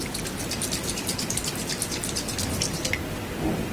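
A small capped glass sample cell holding water and DPD free-chlorine reagent being shaken rapidly by hand: a fast, even patter of liquid sloshing and small ticks, which stops about three seconds in. The shaking mixes and dissolves the reagent into the sample.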